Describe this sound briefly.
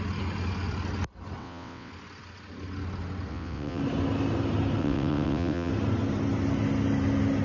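Asphalt plant machinery running: continuous motor and engine noise, with a steady mid-pitched hum through a long middle stretch.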